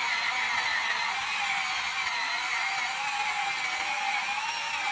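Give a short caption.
Small electric gear motor of a toy remote-control tracked vehicle whining steadily as it tows a train of sand-loaded toy trucks, its pitch wavering slightly with the load.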